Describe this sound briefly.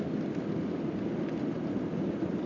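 Airbus A319's jet engines spooling up to takeoff power, heard inside the passenger cabin.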